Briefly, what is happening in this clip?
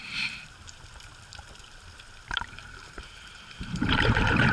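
Scuba diver breathing through a regulator underwater, with a regular cycle.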